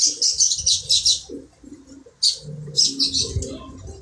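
A small bird chirping in quick runs of high, sharp chirps, about ten a second. The chirping breaks off about one and a half seconds in, then returns in two shorter runs.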